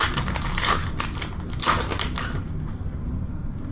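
Wrapper of an Upper Deck hockey card pack crinkling and tearing as it is opened by hand. Sharp crackles come in the first two seconds, the loudest just before the two-second mark, then give way to quieter rustling of cards being handled.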